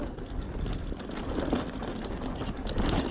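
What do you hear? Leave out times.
Mondraker Superfoxy enduro mountain bike descending a dirt trail, heard from an action camera on the rider. Wind rumbles on the microphone, the tyres run on dirt, and the chain and frame rattle and knock over bumps.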